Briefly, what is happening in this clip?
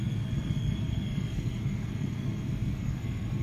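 Airliner cabin noise while the plane taxis after landing: a steady low rumble of the jet engines and airframe.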